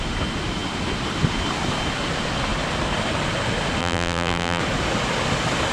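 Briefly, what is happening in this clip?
A small waterfall and stream running over rocks: a steady rushing hiss of falling water that grows slightly louder.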